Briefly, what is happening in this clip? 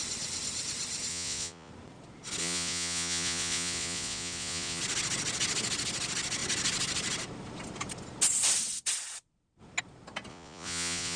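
Aluminum plate rubbed back and forth by hand on sandpaper taped flat to a cast-iron table-saw top: a steady rasping scrape as the plate's surfaced face is lapped smooth to take out the machining lines. The sanding stops for short pauses, with a few brief, sharp, louder noises in between.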